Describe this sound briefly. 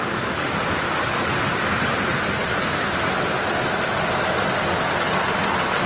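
About ten Plarail battery-powered toy trains running at once on plastic track: a dense, steady clatter of small motors and plastic wheels.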